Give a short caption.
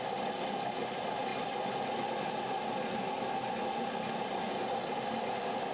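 GMS Road Twister 2000 fine-milling machine running steadily as it mills the top layer off a concrete motorway surface: engine and cutting drum making a loud, even grinding noise.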